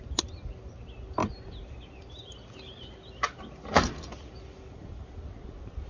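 Four sharp clicks and snaps from garden wire being worked around a metal plant stake, the loudest about halfway through. Birds chirp in the background, and wind rumbles on the microphone.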